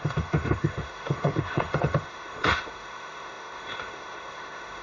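Typing on a computer keyboard: a quick run of keystrokes as a password is entered, then one sharper, louder click about two and a half seconds in.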